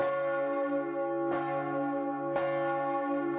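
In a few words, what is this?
church bell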